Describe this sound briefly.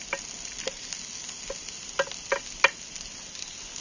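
Chopped onion and peppers sizzling in a frying pan on a portable camping gas stove, the steady hiss starting as the vegetables are tipped in. A wooden spatula knocks and scrapes against the pan as they are stirred.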